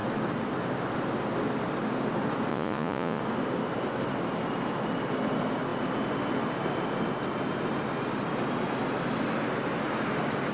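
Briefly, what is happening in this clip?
Airbus A330-300 airliner with Pratt & Whitney PW4000 turbofans arriving to land.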